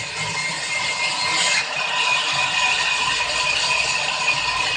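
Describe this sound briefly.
Sawmill band saw running and cutting through timber: a steady mechanical whir and hiss, with a few scattered knocks.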